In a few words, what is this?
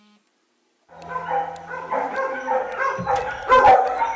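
dog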